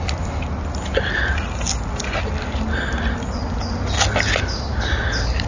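Light clicks of cutlery against a plate as spit-roasted chicken is pulled apart, over a steady low rumble. An animal calls briefly about every second and a half.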